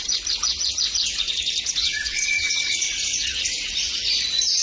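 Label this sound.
birds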